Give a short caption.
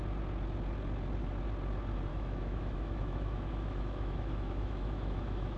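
Peterbilt semi truck's diesel engine running steadily, powering the pump that unloads cold, thick oil from the tanker trailer.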